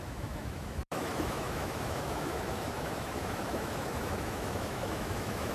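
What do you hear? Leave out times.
Stream water rushing and splashing over rocks, a steady hiss.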